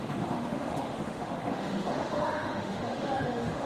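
Hoofbeats of two Thoroughbreds galloping together on a dirt track, a quick, continuous drumming, with faint voices in the background.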